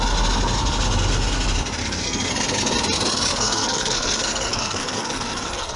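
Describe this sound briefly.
Live-steam garden railway locomotive hissing steam.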